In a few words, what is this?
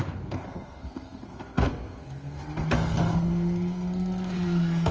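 garbage truck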